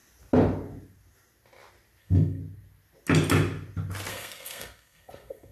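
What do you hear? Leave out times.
Irregular knocks and clunks, with short bouts of clattering, like objects being picked up and set down.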